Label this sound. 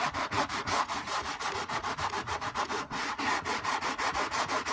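cloth rubbing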